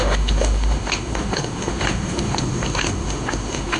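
Biting into and chewing grilled shashlik meat pulled off a wooden skewer: a run of small, irregular wet clicks and smacks of the mouth.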